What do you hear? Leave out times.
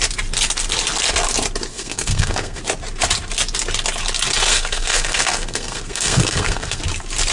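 Foil wrappers of 2020-21 NBA Hoops basketball card packs crinkling and crackling as hands open the packs and crumple the empty wrappers, a busy uneven rustle with many small sharp crackles.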